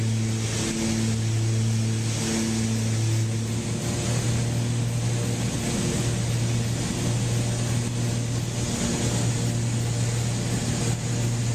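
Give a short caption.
Small aircraft's engine droning steadily, heard from inside the cockpit.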